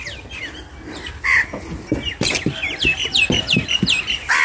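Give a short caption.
Small birds chirping in a rapid run of short falling calls.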